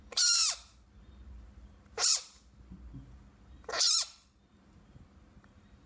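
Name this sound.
frog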